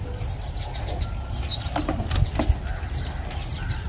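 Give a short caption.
Small birds chirping: many short, high chirps in quick succession over a low steady background rumble.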